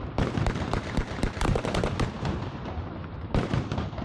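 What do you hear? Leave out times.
Blank gunfire from rifles and automatic weapons.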